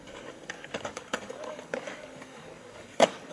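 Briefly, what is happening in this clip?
Skateboards on concrete: wheels rolling, repeated sharp clacks of tails popping and boards landing, and trucks grinding along concrete ledges and a curb.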